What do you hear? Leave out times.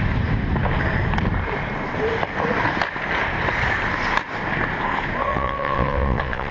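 Ice hockey skate blades scraping and carving the ice, heard close up from a skating player's camera, with occasional sharp clacks of sticks and puck. Faint voices of other players can be heard in the rink.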